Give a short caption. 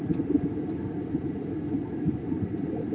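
Steady low background rumble, with faint scattered clicks and scratches from a small metal pick scraping leftover solder out of the power-jack holes on a laptop motherboard.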